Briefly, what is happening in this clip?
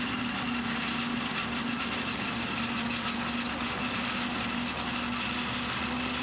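Forage harvester and tractor running side by side while chopping corn for silage: a steady, loud engine and chopper drone with a strong hum.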